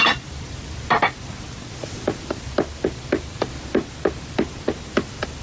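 Footsteps on a wooden plank floor, about three steps a second, coming in after two louder knocks in the first second or so.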